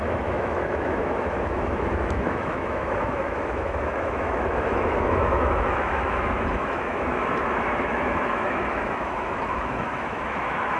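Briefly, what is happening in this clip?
Boeing 737-800's CFM56-7B turbofan engines running loud and close, a steady rumbling roar.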